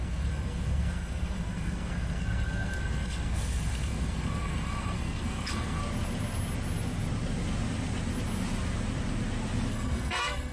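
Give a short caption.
Truck engine running steadily while driving, heard from inside the cab.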